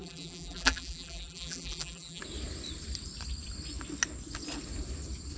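Outdoor riverside ambience: insects trilling steadily on a high pitch over a low wind rumble, with a few sharp clicks, the loudest about a second in.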